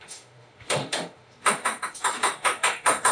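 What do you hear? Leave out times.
Kitchen work knocks: a few scattered sharp knocks.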